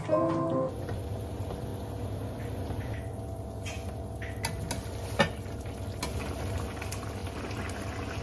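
Mapo tofu sauce simmering and bubbling in frying pans, with a few clinks of a metal ladle against the pan as tofu cubes are slid in; the sharpest clink comes about five seconds in.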